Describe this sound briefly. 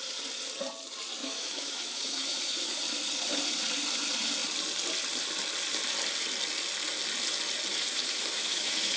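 Water from a garden hose pouring into an empty ceramic toilet tank, filling it up to the line.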